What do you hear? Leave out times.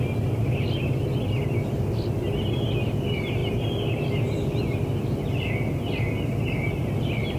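Birds chirping continuously over a steady low hum.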